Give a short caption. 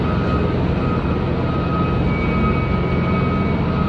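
Heavy diesel engine of a snow-clearing wheel loader running steadily.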